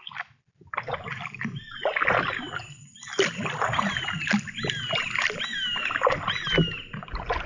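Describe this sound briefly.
Kayak paddling: the paddle blade dipping and splashing in the water in irregular strokes.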